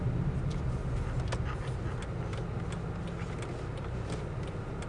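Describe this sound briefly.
Steady road and engine noise heard from inside a moving car, with scattered light clicks and knocks.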